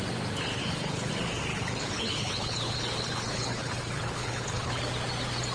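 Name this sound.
ambient noise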